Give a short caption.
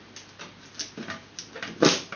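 Scattered clicks and knocks of a metal paint tin lid being prised and handled with a stainless steel paddle.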